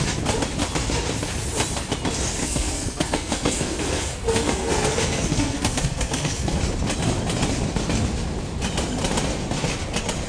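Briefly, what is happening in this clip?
Freight train of tank cars rolling past close by: a steady rumble and rattle of steel wheels on rail, with a dense run of clicks.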